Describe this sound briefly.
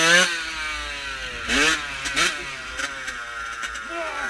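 Dirt bike engine revving up and down under the rider's throttle.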